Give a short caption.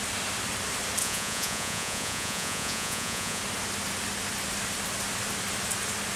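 Heavy rain falling steadily, with scattered individual drops ticking sharply on a hard surface close by.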